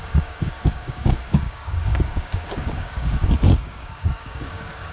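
Irregular thumps and knocks, the handling noise of someone moving about and shifting things in a small trailer; the loudest bump comes a little after three and a half seconds.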